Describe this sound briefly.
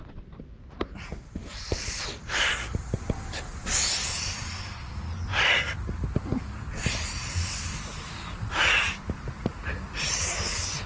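A man breathing hard.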